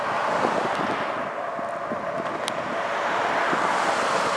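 Wind rushing over the microphone while riding a bicycle along a road, with a car passing close by about a second in.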